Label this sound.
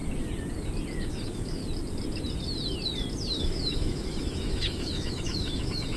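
birds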